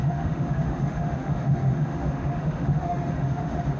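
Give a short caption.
Boeing 737-900 cabin noise at a window seat beside the engine: a steady drone of engine and rushing air as the airliner descends.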